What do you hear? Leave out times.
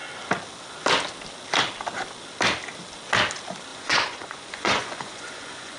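Cold Steel Hide Out double-edged dagger stabbing again and again into a water-filled 2-liter plastic bottle.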